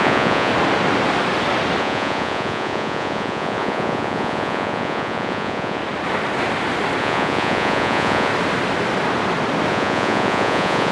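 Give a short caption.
Pacific Ocean surf breaking on a beach.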